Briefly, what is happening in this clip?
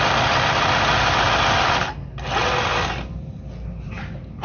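Singer 20U83 industrial zigzag sewing machine running steadily, sewing a straight stitch through denim.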